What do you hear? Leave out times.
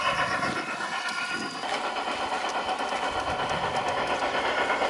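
Garden-railway model steam locomotive and its boxcars rolling along the track, running steadily.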